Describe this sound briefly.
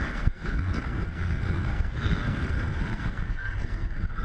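Wind rushing over the camera microphone and the rumble of a steel roller coaster train running fast along its track.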